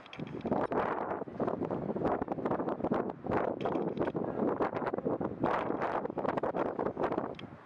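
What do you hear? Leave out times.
Wind buffeting the microphone in loud, irregular gusts.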